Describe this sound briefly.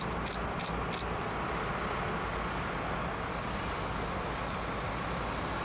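Steady city traffic noise, an even rumble and hiss.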